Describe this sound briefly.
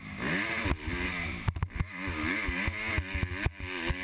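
Motocross bike engine ridden hard, its revs climbing and dropping again and again through the gears. Wind and rough knocks buffet the helmet-mounted camera's microphone.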